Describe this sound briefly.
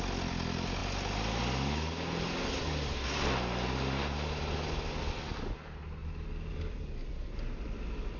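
Cummins 4BT four-cylinder turbodiesel in a Ford Ranger pickup, heard from inside the cab.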